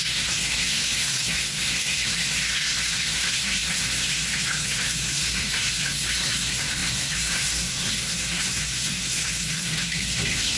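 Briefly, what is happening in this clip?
Chicken drumsticks shallow-frying in hot oil in a pan: a steady crackling sizzle, with a few light clicks along the way.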